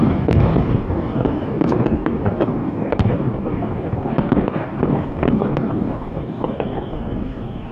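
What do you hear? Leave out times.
Aerial firework shells bursting in a dense, irregular run of sharp bangs and crackles, with several much louder booms. A faint high whistle that falls in pitch comes and goes several times.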